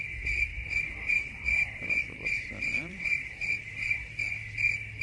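Cricket chirping: a steady high trill pulsing about four to five times a second, cutting off suddenly at the end.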